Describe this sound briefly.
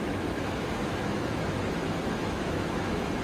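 Low steady machine hum.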